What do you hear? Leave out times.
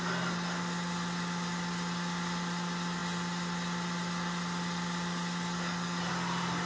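OKK VB-53 vertical machining center powered up with a steady hum, its table traversing in three louder bursts of motion noise with sliding way covers.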